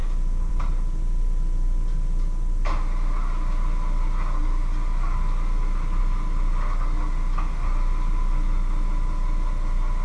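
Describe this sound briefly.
A low steady hum throughout, with a couple of light clicks early.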